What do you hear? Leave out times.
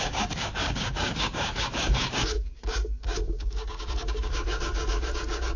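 Sandpaper worked by hand over Morado hardwood, sanding down the top of an axe handle so the axe head's eye will fit over it. Quick back-and-forth strokes come in two long runs with a short break between.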